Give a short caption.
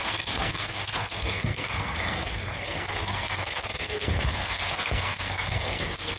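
Dubia roaches eating shredded carrot and crawling over cardboard egg crate: faint, irregular crackling and ticking.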